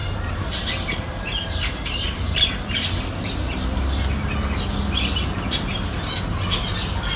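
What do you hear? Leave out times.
A mixed flock of small aviary birds chirping, with many short, high chirps overlapping throughout.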